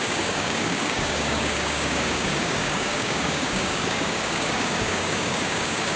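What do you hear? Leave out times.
Steady rush of flowing river water, close and loud, with no pitch and no breaks.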